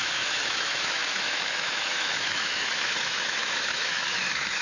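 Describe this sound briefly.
Saker mini cordless electric chainsaw.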